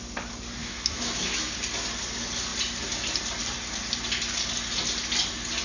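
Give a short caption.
Sesame-coated dough balls deep-frying in hot oil.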